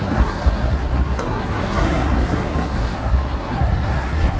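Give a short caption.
Sea waves breaking and washing up against the sea-wall steps in a continuous, gently surging rush, with wind buffeting the microphone.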